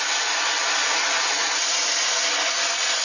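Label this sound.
hammer and torch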